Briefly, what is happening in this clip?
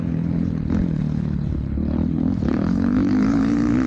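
Motocross dirt bike engine at race pace, revving up and dropping back again and again as the rider accelerates and backs off around the track.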